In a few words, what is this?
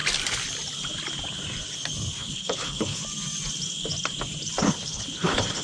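fish splashing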